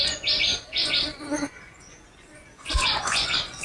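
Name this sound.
bird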